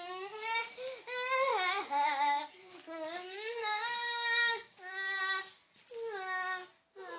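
A young girl's voice singing in long held notes that slide up and down, in several phrases with short breaks between them.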